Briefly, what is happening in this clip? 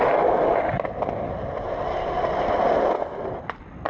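Skateboard wheels rolling over concrete, a steady rumble broken by many sharp clacks of the board hitting the ground.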